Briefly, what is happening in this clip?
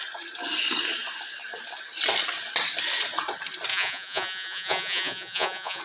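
A big stainless-steel pot of goat-meat and dried-fish stock at a rolling boil: steady bubbling with many small pops and splutters.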